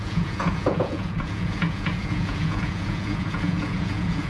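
Steady low mechanical hum, like a motor or fan running.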